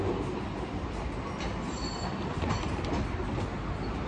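Hiroden 1900-series streetcar rolling past and away over the track junction. Its wheels clack over the switches and crossings, with a brief high wheel squeal about two seconds in.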